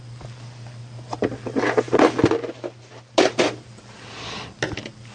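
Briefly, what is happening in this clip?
Small plastic parts box handled on a workbench: scattered clicks and knocks as blue 1/8-watt resistors are taken out.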